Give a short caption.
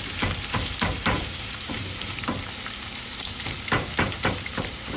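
Eggs frying in oil in a nonstick pan with a steady sizzle, while a spatula breaks them up and stirs them, making many quick taps and scrapes against the pan. The sizzle cuts out briefly a few times.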